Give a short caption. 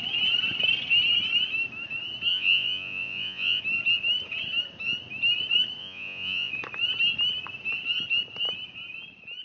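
Dense chorus of frogs: many short, high-pitched calls overlapping into a constant din.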